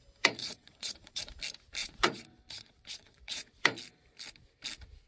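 Socket ratchet clicking in short strokes, about three clicks a second, as it tightens the nut on a car battery's negative terminal clamp.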